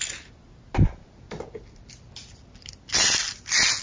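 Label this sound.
slime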